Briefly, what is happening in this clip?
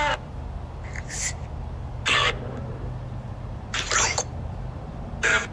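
Necrophonic ghost-box app playing through a phone's speaker.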